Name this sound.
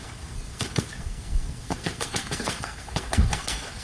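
duck splashing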